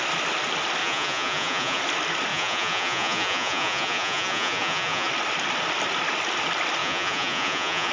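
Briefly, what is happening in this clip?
Rushing water of a rocky stream spilling over small falls and cascades, a steady hiss.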